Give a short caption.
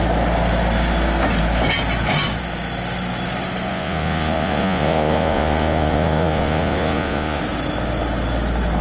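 Bobcat S250 skid steer loader's diesel engine running steadily as the machine drives and works its bucket.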